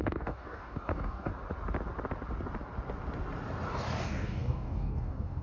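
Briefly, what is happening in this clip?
Car cabin road noise as the car drives slowly: a steady low rumble.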